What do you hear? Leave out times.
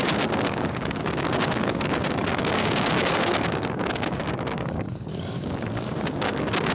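Motorcycle riding along at speed: the engine running under heavy wind rush on the microphone.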